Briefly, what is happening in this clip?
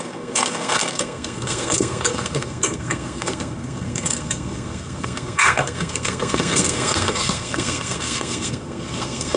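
Glove lace being drawn through the lacing holes of a leather baseball glove: intermittent rubbing swishes of lace on leather.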